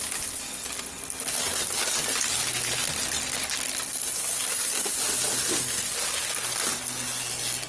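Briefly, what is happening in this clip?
Shark upright vacuum running on carpet: a steady motor hum under a loud airflow hiss, with a constant clatter of small clicks and rattles as confetti and small debris are sucked up. The hiss swells and dips as the head passes over and off the pile.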